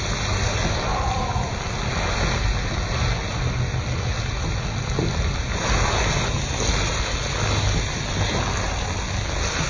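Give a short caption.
Instant noodles cooking in a pan.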